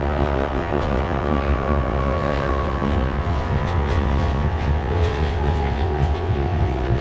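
Hamburg U-Bahn DT3-E train running into a station: a steady low rumble with the electric drive's whine slowly falling in pitch as the train slows. From about two and a half seconds in, sharp wheel clicks over rail joints.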